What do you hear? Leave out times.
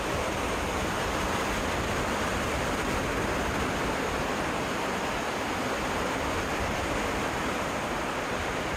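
Surf on a freshwater Great Lakes beach: waves washing ashore in a steady rush that rises and falls slightly.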